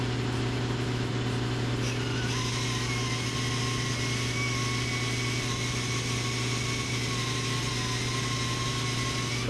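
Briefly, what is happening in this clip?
An engine running steadily at constant speed.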